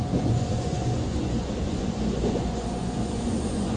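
Passenger train running, heard from inside the car: a steady rumble with a thin steady whine that drops out partway through and returns near the end.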